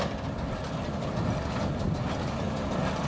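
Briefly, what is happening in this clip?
A John Deere 6110 tractor pulling an International Harvester 440 small square baler and a McConnel bale packer while baling straw.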